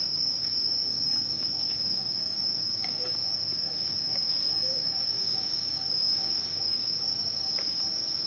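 Outdoor insect chorus: one steady, unbroken high-pitched drone, with a few faint ticks now and then.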